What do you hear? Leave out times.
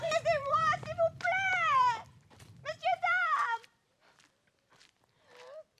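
A woman's high-pitched voice calling out in long cries that fall in pitch, with short pauses between them.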